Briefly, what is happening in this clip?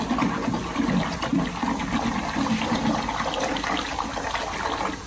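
Lassi with gram flour being churned in a steel pot with a wooden churning stick spun between the palms.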